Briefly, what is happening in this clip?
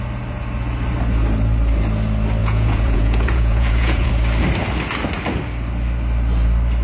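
Hydraulic excavator's diesel engine running steadily under load while a Trevi Benne MK 20 demolition multiprocessor on its arm crushes and pulls down a building's roof and walls.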